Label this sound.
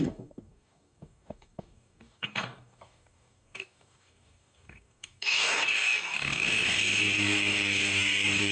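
angle grinder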